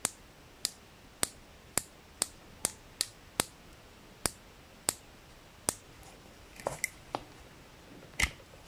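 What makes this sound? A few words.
revolver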